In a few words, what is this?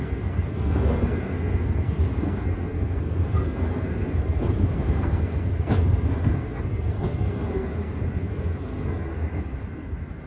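freight train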